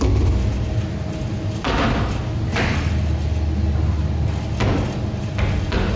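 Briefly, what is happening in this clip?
A few scattered thumps and knocks from an actor moving on a stage platform.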